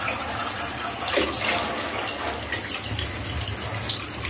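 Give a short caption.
Handheld shower spraying water onto a wet cat in a bathtub, a steady hiss of running water.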